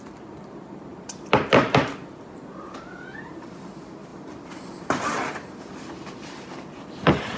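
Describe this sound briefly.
Irregular clinks and knocks of a metal fork against glass and of glassware set down on a countertop, as orange slices are forked from a glass dish into a glass bottle.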